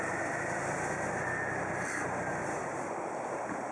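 Nissan Xterra's engine running with a low, steady hum that drops away about three seconds in, with a short burst of noise about two seconds in.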